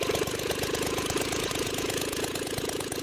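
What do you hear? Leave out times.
Roto 130 FSI three-cylinder model aircraft engine running on a test stand, spinning a propeller. It is new and being run in, and it is starting to run smoothly after about two litres of fuel. It runs steadily.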